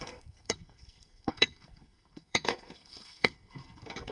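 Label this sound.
metal clinks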